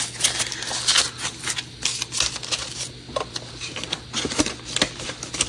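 Paper banknotes being handled on a desk: faint rustling and light taps, with one sharper click about two seconds in.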